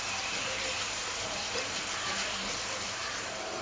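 Potato slices sizzling steadily as they shallow-fry in hot oil in a frying pan, their edges turned golden brown.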